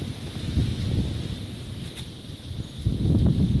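Strong gusty wind buffeting the microphone: an uneven low rumble that rises and falls, growing louder about three seconds in.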